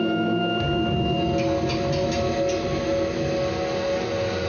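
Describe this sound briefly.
Indoor percussion ensemble playing a loud, droning passage: held tones over a dense low rumble.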